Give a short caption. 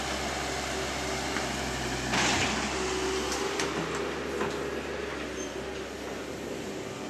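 Heavy diesel machinery running at a grading site: a tracked excavator working beside a dump truck.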